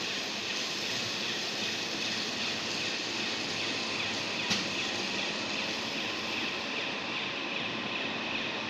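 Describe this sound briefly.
Submerged-arc welding equipment running.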